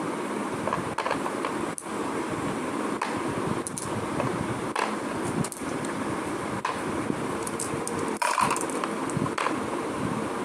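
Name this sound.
marbles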